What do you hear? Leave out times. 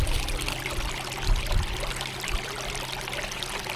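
Steady rushing outdoor ambient noise.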